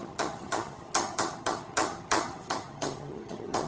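Chalk tapping and scratching on a chalkboard as a line and a short word are written, in quick, sharp strokes about three a second.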